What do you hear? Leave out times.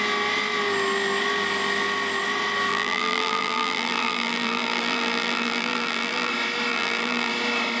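Electric meat grinder's motor running with a steady whine while pushing cubed pork through the coarse grinding plate.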